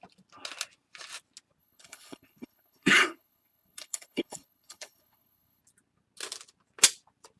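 Foil-wrapped trading card packs and cards being handled on a table: short, scattered crinkles and clicks. A louder burst comes about three seconds in and a sharp snap near the end.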